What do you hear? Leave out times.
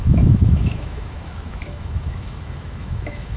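Steady high-pitched drone of insects. Over it, a wooden spoon stirs rice and mushrooms in a cast-iron Dutch oven.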